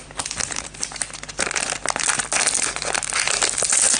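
A trading-card booster pack wrapper crinkling and tearing as it is opened by hand. The crackling gets denser and louder about one and a half seconds in.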